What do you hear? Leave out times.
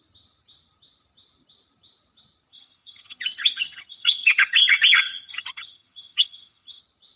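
Bulbuls calling in three short, loud bouts of quick chattering notes.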